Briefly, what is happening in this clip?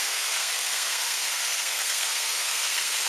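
Small waterfall pouring over rocks.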